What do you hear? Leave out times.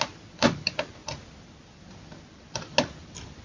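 Scattered light clicks and taps of a small screwdriver and laptop circuit boards and plastic parts being handled during disassembly.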